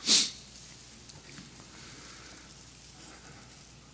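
A man's single short, sharp breath in at the pulpit microphone, a sniff-like rush of air about a third of a second in, then steady room tone with a low hum.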